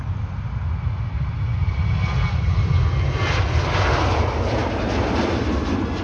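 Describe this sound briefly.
Boeing 737-800's twin CFM56-7B turbofan engines at takeoff power as the airliner rolls past and climbs away.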